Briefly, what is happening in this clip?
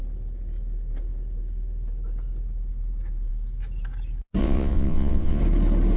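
Motor vehicle engine running steadily with a low rumble.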